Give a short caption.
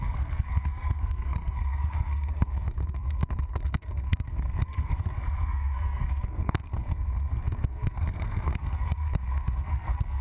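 Mountain bike descending a dirt singletrack, heard through a handlebar-mounted camera: a steady low rumble of wind and tyre noise, broken by frequent rattles and knocks as the bike bounces over the rough trail.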